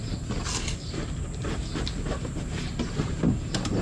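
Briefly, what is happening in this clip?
Scattered clicks and knocks.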